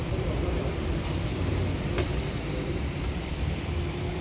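Steady low rumble of street traffic noise, with a couple of faint clicks.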